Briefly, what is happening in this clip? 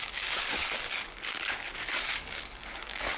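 Clear plastic packaging bag crinkling and rustling as it is pulled off a part and crumpled by hand, in irregular rustles broken by small sharp crackles.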